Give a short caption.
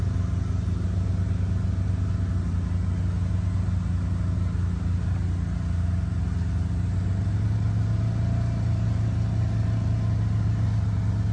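Pickup truck engine running with a steady low drone, heard from the cab while driving over rough grassy ground.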